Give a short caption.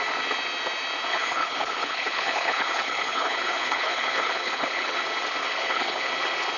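Car cabin driving noise, engine and road, played sped-up so it becomes a steady high-pitched drone of several tones.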